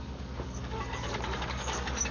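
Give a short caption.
Heavy diesel engine of earthmoving machinery running steadily.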